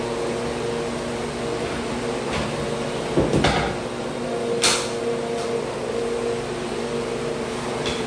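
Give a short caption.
Vinyl floor planks being knocked into place with a hammer.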